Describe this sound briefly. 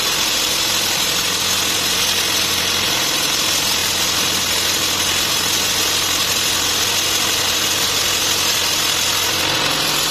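Band sawmill running steadily and cutting lengthwise through a large trembesi (rain tree) log.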